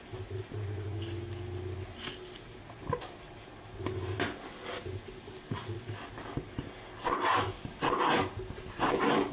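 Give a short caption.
Knife chopping food on a cutting board.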